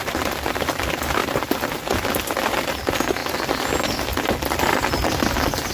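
Rain pattering on a fabric fishing umbrella overhead: irregular sharp taps of drops hitting the canopy.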